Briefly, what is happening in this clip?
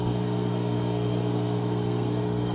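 Steady electrical hum with a faint buzz, unchanging throughout.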